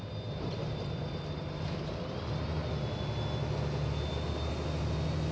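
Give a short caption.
Volvo 7700 city bus heard from inside the cabin, its engine and drivetrain running steadily under way with a faint high whine that rises and falls.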